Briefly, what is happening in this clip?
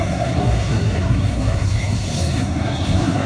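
A freight train of double-stack intermodal well cars rolling past: a steady rumble of steel wheels on rail, with a continuous high wheel squeal and occasional clicks as wheels cross rail joints.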